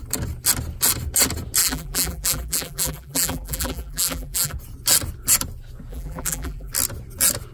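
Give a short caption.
Hand ratchet clicking as new 13 mm bolts are run into a steering lock housing.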